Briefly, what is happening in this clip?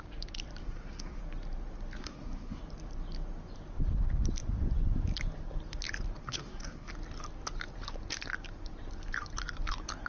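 Close-miked wet mouth sounds: sticky clicks and smacks of chewing gum and lips right at a handheld recorder's microphones, scattered throughout, with a few low thumps in between.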